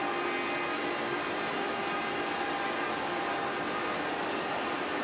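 HG-1530 CNC router's spindle running as it routs curved grooves into a wooden door panel: a steady whine in several pitches over the rushing noise of the cut.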